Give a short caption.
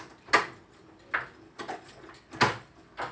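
A door being unlocked and opened from outside: a run of sharp, irregular clicks and knocks from the lock and handle, a few of them loud.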